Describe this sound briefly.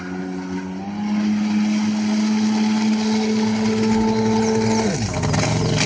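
1995 MasterCraft Wetjet Duo ZX300 personal watercraft engine running under way. Its pitch holds steady.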